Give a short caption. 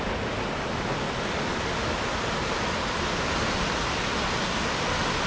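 Rapids of the Fukiware Falls gorge rushing over bare rock: a steady, even rush of white water.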